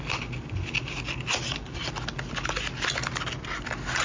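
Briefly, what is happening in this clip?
Paper, card and packaging rustling and crinkling as art supplies are unpacked and handled, with scattered clicks and knocks of items being picked up and set down.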